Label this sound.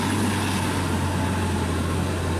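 truck engine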